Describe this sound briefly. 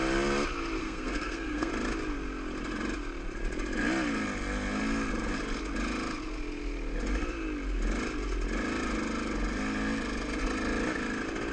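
Dirt bike engine being ridden, revving up and down over and over.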